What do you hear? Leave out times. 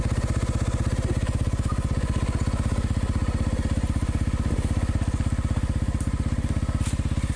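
Dirt bike engine running steadily under way on a trail, its level holding even with only small dips and rises.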